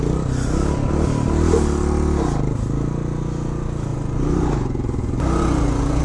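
Motorcycle engine revving up and down several times, the bike stuck with its tyre sunk into soft ground and not pulling.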